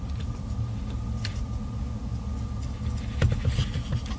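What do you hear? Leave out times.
Soldering iron heating flux on a pin terminal.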